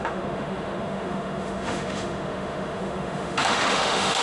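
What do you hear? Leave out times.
Epson L4160 ink-tank inkjet printer running a print job.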